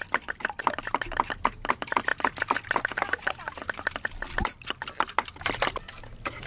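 Wire whisk beating raw eggs in a stainless steel bowl: quick, rapid clicking and scraping of the wires against the metal, with one heavier knock about two-thirds of the way through.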